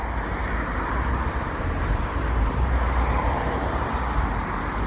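Steady outdoor street ambience: a wash of road traffic noise over a continuous low rumble, growing slightly louder about two seconds in.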